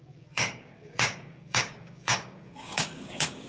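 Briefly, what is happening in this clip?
Hammer striking a hole punch through a metal sheet.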